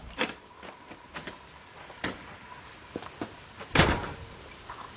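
Clicks and knocks of a glass-paned door being opened and gone through, with one loud heavy thump about four seconds in.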